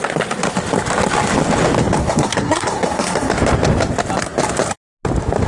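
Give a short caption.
Skateboard rolling over tiled pavement, its wheels clacking rapidly and evenly over the tile joints.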